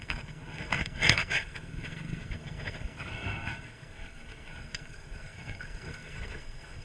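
Mini quad being pushed by hand with its engine off: tyres rolling over asphalt, with footsteps and clothing rubbing close to the microphone, the rubbing loudest in the first second and a half.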